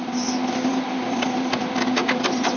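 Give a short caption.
Lincoln Electric Handy MIG wire-feed welder welding a steel patch panel onto a rusted Model T cowl.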